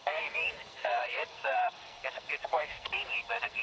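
Another ham operator's voice heard through a Yaesu handheld transceiver's speaker, thin and tinny with the lows and highs cut away, over a faint hiss.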